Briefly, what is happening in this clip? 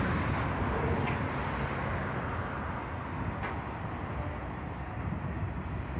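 Freight cars rolling past.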